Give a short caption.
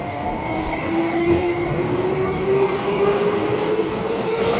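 Seibu 20000 series electric train's Hitachi three-level IGBT-VVVF inverter and traction motors whining as the train accelerates.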